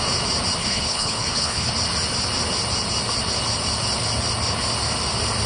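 Insects chirring steadily in a high-pitched, finely pulsing chorus over a light hiss, with a low hum growing in near the end.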